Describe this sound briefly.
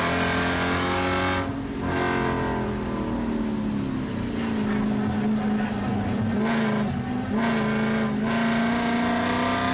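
BMW E30 Alpina B3's straight-six engine heard from inside the cabin, driven hard on a race track: its pitch climbs again and again under acceleration, with brief drops at gear changes and lifts, about four of them.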